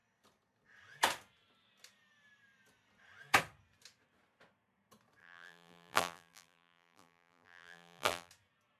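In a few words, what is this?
nail gun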